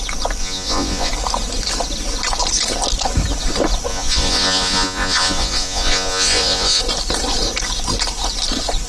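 Wet chewing and lip-smacking of a man eating rice and pork ribs by hand: a dense, uneven run of short smacks and clicks.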